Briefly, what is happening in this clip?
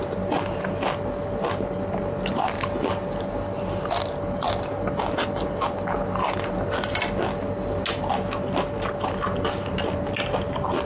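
Close-miked chewing of sea grapes.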